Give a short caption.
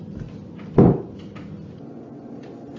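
Cake-decorating handling at a wooden pastry board.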